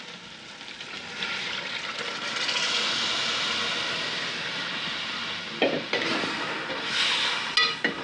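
Kofte cooking water being poured into a hot aluminium pot of fried masala and kofte, setting off a steady sizzling hiss that swells about a second in and holds for several seconds. A steel ladle then stirs the thinned gravy, clicking against the pot's side a few times near the end, one click sharper than the rest.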